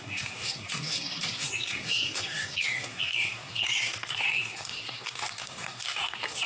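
Birds chirping in short, repeated calls with small downward slurs, over close clicks and crackles as hands work seedlings out of a plastic cell tray.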